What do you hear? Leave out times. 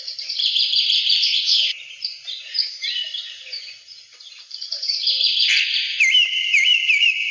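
Birds chirping and singing, many calls overlapping, with short repeated trills.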